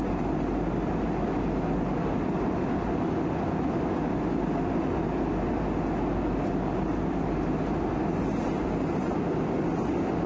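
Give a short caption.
Steady cabin noise of an Airbus A320-family jet airliner in cruise: the even, deep rush of the jet engines and the airflow over the fuselage, heard from a window seat over the wing.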